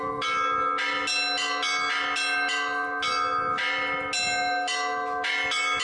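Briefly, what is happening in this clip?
Russian Orthodox church bells rung by hand from ropes: a row of small bells struck rapidly in a continuous ringing pattern.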